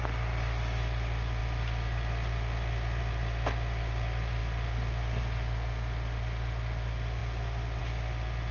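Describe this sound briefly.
A steady low hum runs throughout.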